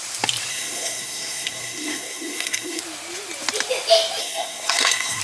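A ladle knocking and scraping in an aluminium pot of boiled corn cobs as the cobs are lifted out into a clay pot: a few scattered light clicks, then a short burst of sharp clatter about four and a half seconds in. A faint voice murmurs in the background.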